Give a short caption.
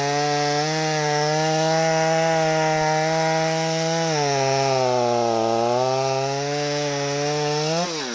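Stihl 021 two-stroke chainsaw ticking over with a brief throttle blip.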